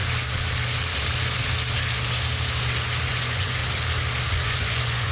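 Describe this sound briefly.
Sliced sweet potatoes frying in hot oil in a pan, a steady sizzle, with a steady low hum underneath.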